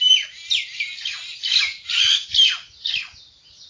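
A bird giving a rapid series of short, high chirps and squawks, some sliding down in pitch, which stop a little before the end.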